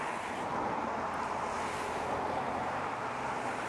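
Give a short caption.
A steam-hauled goods train rolling past, with a steady noise of wagon wheels on the rails.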